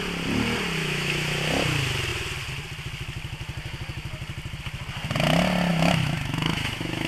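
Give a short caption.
Quad bike engines running as the machines drive through mud and standing water, the revs rising and falling several times.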